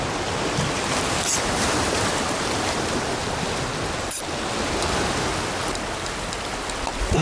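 Ocean surf washing against a rocky shoreline below, a steady hiss, with a couple of sharp clicks.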